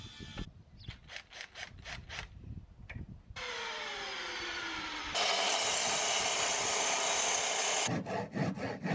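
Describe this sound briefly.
Electric mitre saw winding up.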